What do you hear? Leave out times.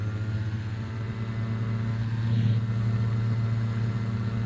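The ultralight's Rotax 582 two-stroke engine driving a three-blade Warp Drive propeller in low flight.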